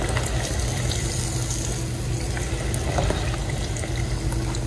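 Breaded fish frying in a pot of hot oil: a steady bubbling sizzle with small crackles throughout.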